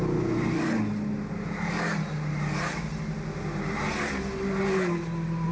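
A string of motorcycles passing close one after another, about five brief rushes of engine and wind noise, with the engine note dropping in pitch as bikes go by.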